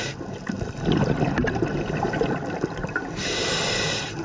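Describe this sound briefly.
Scuba diver breathing through a regulator underwater.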